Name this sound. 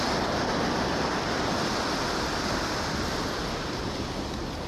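ocean waves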